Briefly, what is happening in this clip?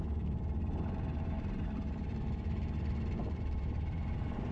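Fishing boat's engine running steadily, with a constant deep hum, as the boat goes astern while the nets are laid.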